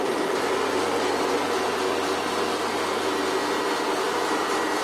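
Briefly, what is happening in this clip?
Shark AV2501S robot vacuum running on a hardwood floor: a steady whir of suction motor and brushes with a low hum in it, getting slightly quieter as the robot drives away. It reads about 70 dB on a meter up close and about 65 a little further off.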